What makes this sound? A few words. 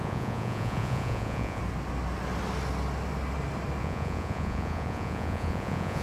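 car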